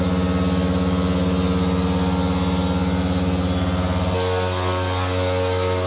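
CNC stone-cutting machine running a finger bit through a 2 cm granite slab: a loud, steady drone made of several held tones, which shifts abruptly to a different set of tones about four and a half seconds in.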